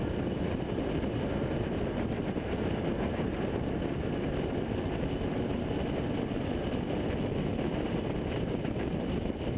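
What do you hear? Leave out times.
Renegade-class stock car's engine running hard at racing speed, heard from on board, its pitch rising and falling a little as the car goes round the track.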